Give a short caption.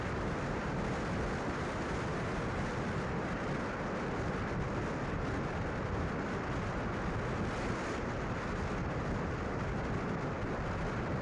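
Steady wind rushing over a phone microphone on a moving motorcycle, with road and engine noise underneath.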